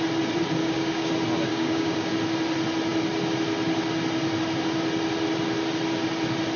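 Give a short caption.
Steady cockpit noise of a Cessna Citation Excel business jet taxiing, its turbofan engines at idle giving a constant hum with one strong held tone.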